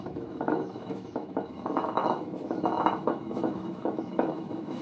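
Hand-turned grinding mill (chakki) grinding grain: a continuous gritty scraping and rattling as the upper wheel is turned on the lower one, with irregular small knocks and clicks.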